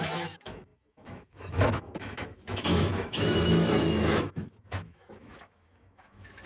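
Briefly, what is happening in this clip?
Cordless drill run in several bursts against rusty sheet-steel cab panel.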